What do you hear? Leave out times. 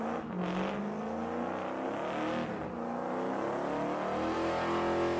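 1985 Chevrolet C10 pickup's engine revving hard and held at high revs during a burnout, its rear tires spinning.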